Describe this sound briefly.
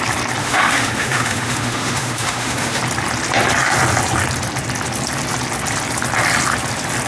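Potato stew in chile sauce bubbling gently in a frying pan.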